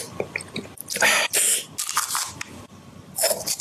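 Close-miked eating sounds: a mouth chewing and biting into food, with loud, hissy wet bursts about a second in and again near the end.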